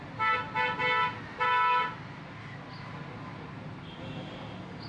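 Vehicle horn honking four times in quick succession, the last honk the longest and loudest, over a steady low hum.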